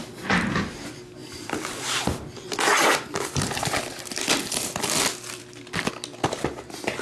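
Plastic shrink wrap crinkling and tearing as it is stripped off a cardboard trading-card box, in irregular bursts of rustling.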